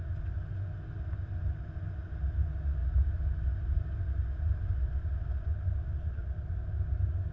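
Flight-deck noise of an Airbus A330-200 taxiing: a steady low rumble from the airframe and rolling wheels, with a faint steady hum above it.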